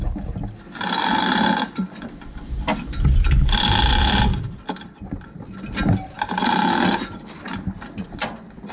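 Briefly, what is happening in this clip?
Manual chain hoist lifting an engine block.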